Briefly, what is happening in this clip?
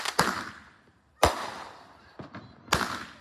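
Fireworks going off in quick succession.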